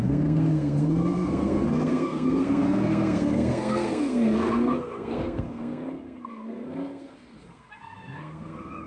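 Car engine revving up and down as the car spins donuts on wet pavement, with the tyres skidding. Loudest in the first half, it fades away and then rises again near the end.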